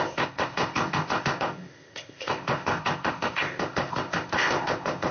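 A buffalo leg bone rapped quickly and repeatedly on a steel plate, about six knocks a second with the plate ringing, to shake the marrow loose. It comes in two runs, with a short pause a little over one and a half seconds in.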